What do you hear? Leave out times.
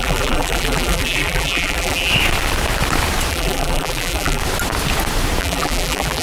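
Light rain in a forest.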